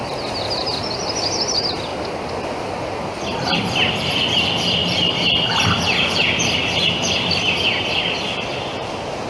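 Birds chirping over a steady outdoor ambience hiss: a short, quick trill rising in pitch about a second in, then a longer run of rapid chirps from about three seconds in until near the end.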